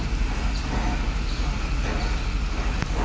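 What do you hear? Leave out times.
Steady low rumble of diesel construction machinery running at a road works site.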